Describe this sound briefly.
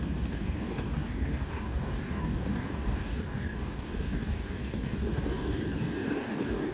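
Freight train cars rolling past steadily on the rails.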